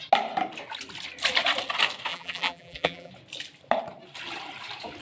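Water sloshing and splashing in a small plastic bowl as a hand swirls and rinses it, with three sharp knocks, one near the start and two at about three and four seconds in.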